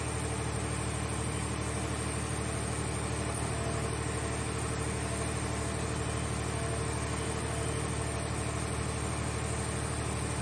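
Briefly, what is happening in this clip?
Mobile car-shell baler's power unit running steadily, giving a constant low machine drone with no crushing or impacts.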